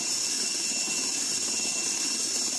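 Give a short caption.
Knocks and clicks of plywood parts being handled and set in place, with short bursts of a cordless drill driving screws.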